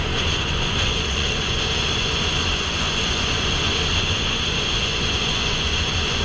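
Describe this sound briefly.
Motorcycle engine running steadily at highway cruising speed, under a constant rush of wind noise on a helmet-mounted microphone.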